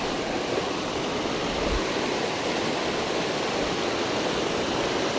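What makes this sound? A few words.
river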